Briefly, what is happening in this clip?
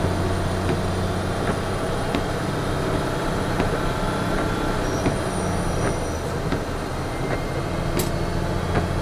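Western Star semi truck's diesel engine running steadily while descending fully loaded in third gear direct, heard from inside the cab as a continuous low drone.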